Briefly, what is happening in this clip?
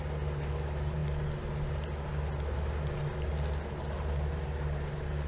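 Boat's outboard motor running steadily under way at cruising speed, a low even drone with a hiss of water and wind over it.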